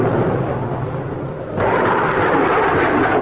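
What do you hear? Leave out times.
Jet roar of a Gloster Javelin's two Armstrong Siddeley Sapphire turbojets as it flies past. The roar sags for a moment.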